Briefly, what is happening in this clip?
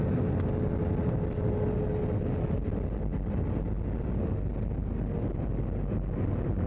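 Jet airliner on final approach heard from inside the cabin.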